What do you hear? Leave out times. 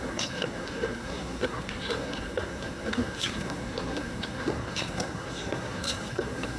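A person chewing mouthfuls of rice and chicken curry eaten by hand, close to the microphone: soft wet chewing with irregular clicks and smacks of the mouth. A faint steady high tone hums underneath.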